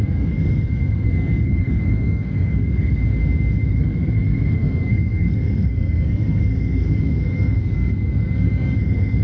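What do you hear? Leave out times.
Jet airliner's turbofan engines at takeoff thrust, heard from inside the cabin during the takeoff roll.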